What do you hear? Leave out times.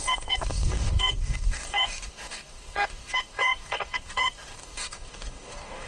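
Quest X10 Pro metal detector giving its target tones: short, quick beeps in three runs as the coil sweeps back and forth over buried metal.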